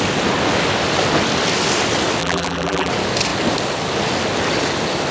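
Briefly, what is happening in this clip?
Steady wash of ocean surf, with a few faint clicks.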